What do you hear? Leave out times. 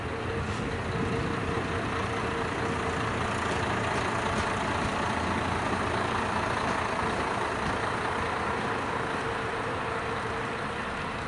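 JR Hokkaido KiHa 54 diesel railcar pulling slowly into the station.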